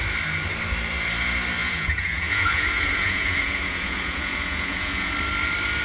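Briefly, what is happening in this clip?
Racing kart engine running hard at speed, its pitch rising and falling as the kart accelerates out of and slows into corners.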